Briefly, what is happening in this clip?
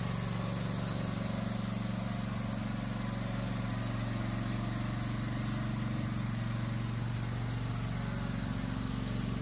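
Slanetrac HT1000 tracked mini dumper's engine running steadily at an even pitch as the machine drives along.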